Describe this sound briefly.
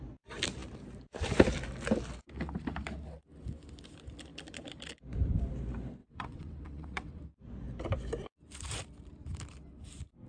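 Cup ramen packaging crinkling and tearing as the paper lid of a Nongshim Saeutang cup is peeled back, with small clicks of handling. It comes in short bursts broken by abrupt silences.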